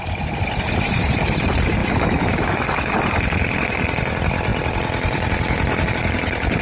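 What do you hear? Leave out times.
Fishing-boat engines running as the boats move through the harbour: a steady, rapid chugging.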